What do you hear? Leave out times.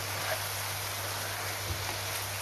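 Lamb liver and onions sizzling in hot oil in a frying pan, with a spoon stirring and now and then clicking against the pan.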